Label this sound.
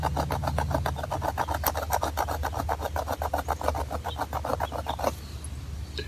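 flint scraping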